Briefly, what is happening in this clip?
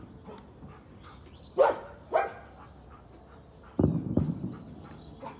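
A dog barking in short, high barks.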